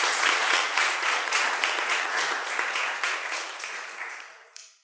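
Audience applauding, many hands clapping together, fading out near the end.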